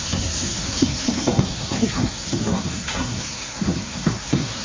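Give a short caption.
Lancashire & Yorkshire Railway 0-6-0 steam locomotive No. 52322 moving slowly past.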